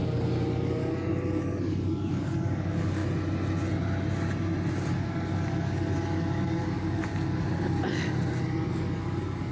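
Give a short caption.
Farm tractor's diesel engine running steadily, its pitch wavering slightly.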